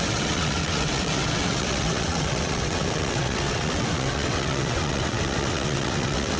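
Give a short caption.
Waterfall and rushing river water making a steady, even roar.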